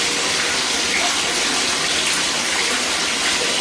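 Corner spa bath filling with water: a steady rush of running water with small splashes.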